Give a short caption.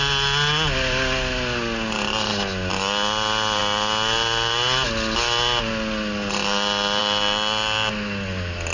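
Racing kart engine at full race pace, heard close from on board: the engine note climbs on the straights and drops sharply each time the driver lifts off for a corner, several times over, with a steady high whine above it.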